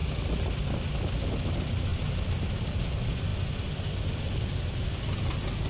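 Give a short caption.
Vintage farm tractors driving past one after another, their engines running steadily.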